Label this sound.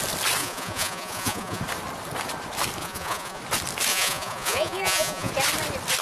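footsteps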